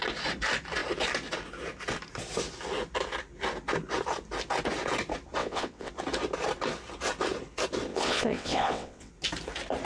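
Small scissors cutting through a printed paper page in a quick, irregular run of snips, rough-cutting a figure out of the sheet.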